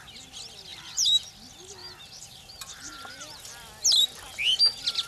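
Several birds chirping and whistling: short chirps, rising whistles and a warbling note, with one loud sharp call just under one and a half seconds in and a run of loud calls in the last second and a half.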